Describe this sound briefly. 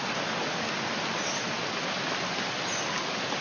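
Steady rain falling: an even hiss that does not change, with a few single drops standing out faintly.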